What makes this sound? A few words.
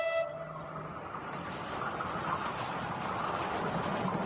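train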